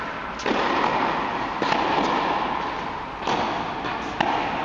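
Tennis rally: a tennis ball struck by rackets and bouncing on the court, four sharp hits spread over about four seconds, echoing in a large indoor tennis hall.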